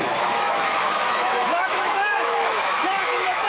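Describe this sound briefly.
Spectators in the stands of a football game talking and calling out all at once, with a few louder shouts standing out.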